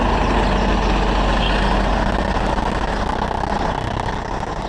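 Vehicle engine and road noise while driving through city traffic: a steady rumble that starts abruptly and fades a little over the last couple of seconds.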